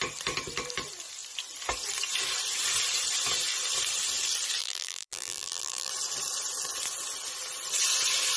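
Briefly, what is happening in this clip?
Tomato paste and onions sizzling in hot oil in a stainless steel pot.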